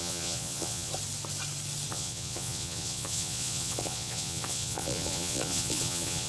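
Wooden spatula stirring and scraping onion, garlic, ginger and spices frying in oil in a non-stick pan: a faint sizzle with scattered light taps and scrapes of the spatula, over a steady low hum.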